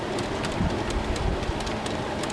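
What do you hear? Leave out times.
G-scale model freight train rolling past on garden track, its wheels clicking irregularly over the rail joints against a steady rushing background.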